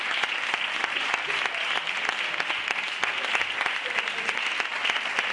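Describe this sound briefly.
Audience applauding: dense, unbroken clapping that holds steady throughout.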